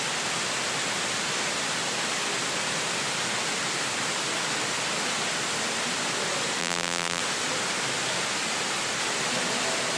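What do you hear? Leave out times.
Steady, even rush of water from Fukuroda Falls, a waterfall 80 to 90 percent frozen into an icefall, with water still running under and beside the ice.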